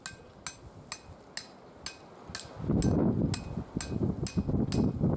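Hammer blows on an iron stake being driven into the ground: about a dozen ringing metallic strikes, roughly two a second. Wind buffets the microphone from about halfway through, louder than the blows.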